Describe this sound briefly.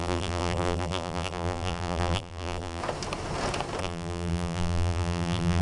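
Steady heavy rain falling during a thunderstorm.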